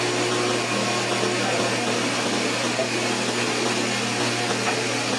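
Sliding table saw running idle, its blade spinning with no cut being made: a steady machine hum.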